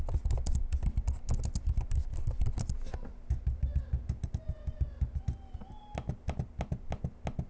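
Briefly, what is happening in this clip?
Typing on a Lenovo Legion 5i Pro laptop keyboard with plastic keycaps.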